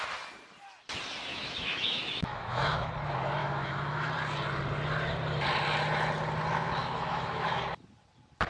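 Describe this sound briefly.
Military field audio.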